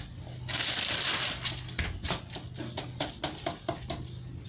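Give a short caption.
Gloved hands and a knife patting and pressing a round of raw minced meat flat on baking paper: soft, irregular taps throughout.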